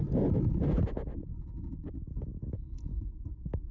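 Fingertip pressing scotch tape against the wall of a clear container: a loud low rumble of rubbing and handling for about the first second, then a few light ticks and crinkles of the tape.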